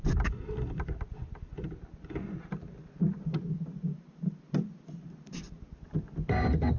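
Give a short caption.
An embroidery machine being rethreaded.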